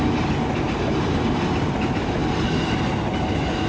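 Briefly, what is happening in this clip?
A twelve-car JR 205 series electric commuter train passing close by, its wheels running loudly and steadily over the rails.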